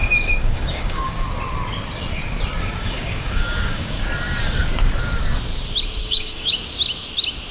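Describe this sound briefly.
Morning birdsong from several birds: quick repeated chirps and trills.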